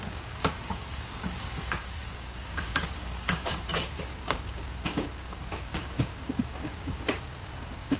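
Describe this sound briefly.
Tomato, onion and garlic sizzling in hot oil in a nonstick frying pan. A cooking utensil stirs and scrapes against the pan in irregular clicks and taps.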